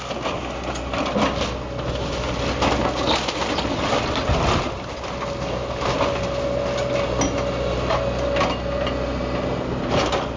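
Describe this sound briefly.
Link-Belt excavator demolishing a brick house: its engine runs steadily with a constant whine while the bucket crunches through wood and brick, with repeated cracks, knocks and clattering debris.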